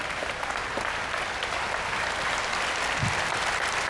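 Audience applauding in a large hall: many people clapping together, with a few single claps close by standing out sharply, more of them in the second half.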